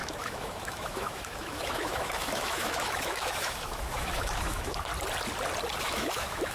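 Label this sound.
river water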